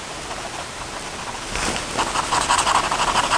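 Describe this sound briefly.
Pencil tip scratching and rubbing on paper in quick, rhythmic back-and-forth strokes while shading a dark area.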